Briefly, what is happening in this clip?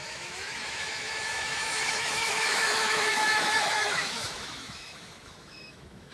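Brushless electric RC boat passing at speed.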